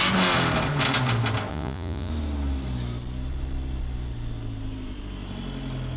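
Dodge SRT-4's turbocharged 2.4-litre four-cylinder engine revved hard in neutral: the revs peak right at the start and fall back, with a quick run of sharp pops about half a second in, then it settles to a steady low idle.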